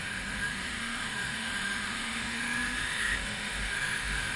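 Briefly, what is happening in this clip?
Arctic Cat 700 snowmobile's two-stroke twin engine under load in deep powder, its pitch rising and falling constantly as the throttle is worked, over a steady rush of wind and snow.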